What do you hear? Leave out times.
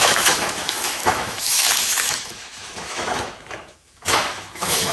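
Large vinyl decal sheet and its paper backing rustling and crinkling in irregular bursts as they are handled and laid onto the wet hood.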